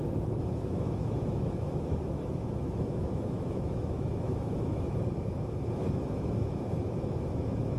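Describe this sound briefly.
Steady in-flight cabin drone of a Bombardier CRJ-900: noise from its rear-mounted General Electric CF34 turbofans and the airflow, heard from a seat inside the cabin. A few faint steady tones sit over the even rumble.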